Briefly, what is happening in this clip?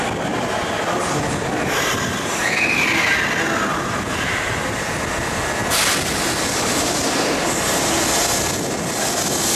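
Osaka Metro Chuo Line subway train running alongside the platform, with steady wheel and motor noise.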